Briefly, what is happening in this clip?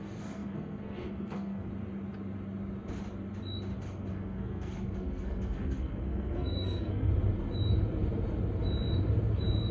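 Cab of an Otis Elevonic 401 traction elevator, modernized with a Kone ReVolution drive, climbing at speed (rated 900 ft/min).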